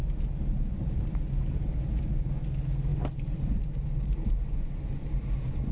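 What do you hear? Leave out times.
Inside a car driving on a wet highway in rain: a steady low rumble of the engine and tyres on the wet road, with rain on the windscreen and a few faint ticks.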